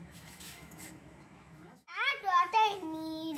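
A child's voice in the second half, drawn out into a held note near the end. The first half is quiet apart from a faint low hum.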